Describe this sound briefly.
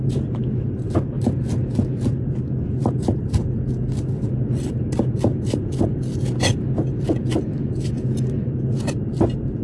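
Chinese cleaver chopping green bell pepper on a cutting board: sharp knocks of the blade on the board, irregularly spaced, some single and some in quick pairs, over a steady low hum.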